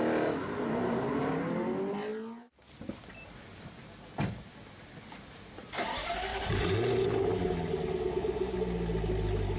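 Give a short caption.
Spyker C8 Aileron's Audi 4.2 V8 accelerating hard away.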